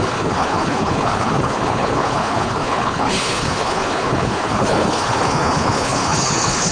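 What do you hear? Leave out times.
CNC vertical machining centre running with flood coolant while milling a metal receiver tube.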